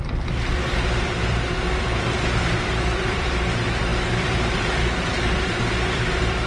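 Catamaran's engines running steadily as the boat motors along, a low even hum, with a steady rushing noise of wind and water coming in about half a second in.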